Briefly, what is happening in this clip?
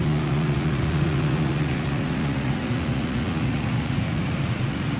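Steady drone of a concrete roof-tile painting line running, its blower fans and motors giving a continuous hum under a hiss.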